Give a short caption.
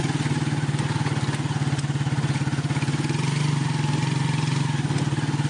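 Small motorcycle engine running steadily while riding, with road and wind noise; the engine note eases off briefly a couple of times.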